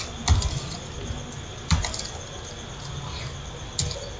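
Computer keyboard keys being typed: a few scattered, irregular keystroke clicks, the sharpest about half a second and two seconds in.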